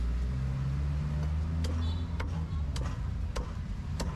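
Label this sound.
cleaver chopping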